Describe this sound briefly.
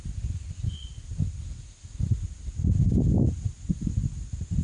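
Outdoor ambience.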